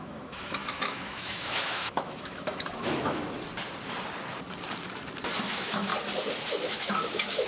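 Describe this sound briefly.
Commercial kitchen work sounds in quick succession: a knife chopping onion on a plastic cutting board with rapid clicks.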